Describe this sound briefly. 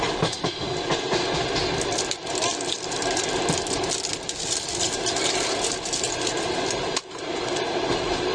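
Steady running noise of a passenger train carriage, heard from inside the compartment, with scattered sharp clicks and crinkles from plastic surprise capsules being twisted open and a plastic bag being handled.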